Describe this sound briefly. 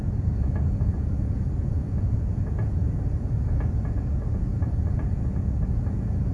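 Steady low rumble aboard a container ship under way.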